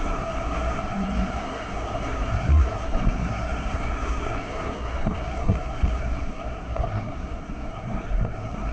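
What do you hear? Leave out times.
Whitewater rapids churning loudly around a kayak, heard close up, with irregular low thumps and buffeting as water slaps against the boat and microphone.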